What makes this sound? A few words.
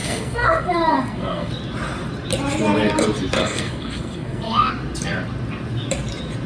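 child voices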